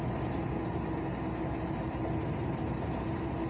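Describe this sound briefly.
Steady engine and tyre noise of a vehicle driving along a highway, with a faint high whine that wavers in pitch.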